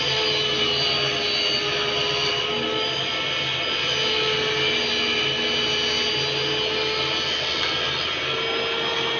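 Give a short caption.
Home-built table saw running, its blade cutting through a plywood sheet.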